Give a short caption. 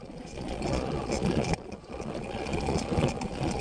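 Cyclocross bike being ridden over rough dirt and grass: continuous tyre and rattle noise from the bike jolting over bumps, with irregular low thumps from wind and knocks on the on-board microphone.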